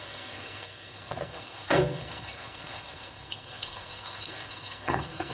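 Sliced mushrooms sizzling in a hot stainless-steel frying pan as they are stirred and scraped around, their juices starting to deglaze the browned bits on the pan's bottom. A single sharp clack about two seconds in is the loudest sound, with a few more knocks of the utensil near the end.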